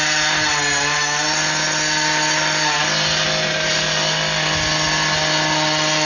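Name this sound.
power saw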